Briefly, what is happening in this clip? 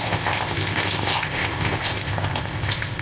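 Beaten egg sizzling in an oiled rectangular omelette pan, a dense run of small crackles and pops, over a steady low hum.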